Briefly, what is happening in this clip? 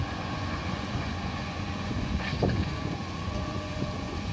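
Fiat Kobelco EX355 crawler excavator's diesel engine running steadily as the machine digs and swings in gravel. A few sharp knocks come from the steel bucket working the gravel.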